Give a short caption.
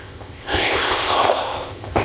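Footsteps on the wooden steps and plank deck of a swinging bridge: irregular knocks and thumps.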